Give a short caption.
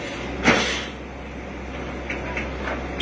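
Hitachi excavator's diesel engine running with a low drone, with a few short metallic clunks from the machines.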